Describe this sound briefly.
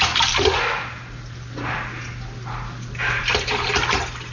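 Milk pouring from a gallon plastic jug into a stainless steel Instant Pot inner pot, splashing and gurgling.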